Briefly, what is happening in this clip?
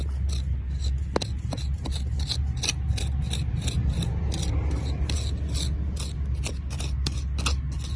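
Dry, gritty soil being scraped and dug away from around a crystal cluster.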